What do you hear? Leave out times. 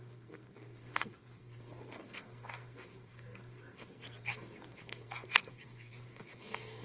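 Three-day-old bull terrier puppies nursing: short wet smacking and suckling clicks.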